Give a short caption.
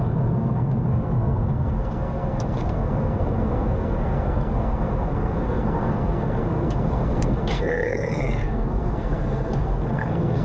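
Steady road and engine noise of a moving car heard from inside the cabin, a continuous low hum and rumble.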